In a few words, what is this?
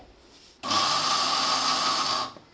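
mixer grinder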